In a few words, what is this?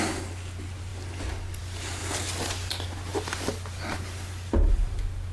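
movement noise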